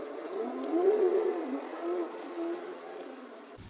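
A man humming a low, wavering 'mmm' for about two and a half seconds while he writes, with faint pen-on-paper ticks.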